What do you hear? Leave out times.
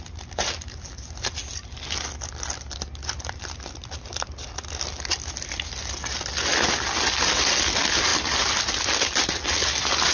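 Plastic poly mailer bag crinkling and tearing as it is cut and pulled open and the contents are taken out.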